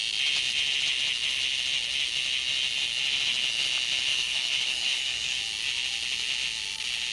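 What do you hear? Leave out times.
Cicada held in a child's fingers, buzzing in one steady, high-pitched drone. It is the call a grasped cicada gives when held or pressed.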